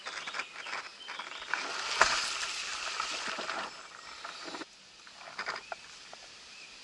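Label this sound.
rustling leaves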